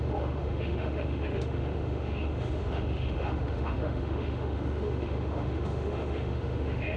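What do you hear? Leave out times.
Steady low background hum with faint, indistinct speech in it.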